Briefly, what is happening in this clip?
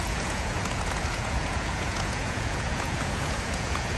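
Light rain falling: an even, steady hiss with scattered faint drop ticks.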